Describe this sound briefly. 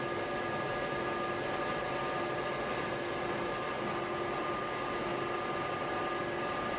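Timesaver 37-inch single-head wide belt sander running steadily, a continuous machine hum with several steady tones.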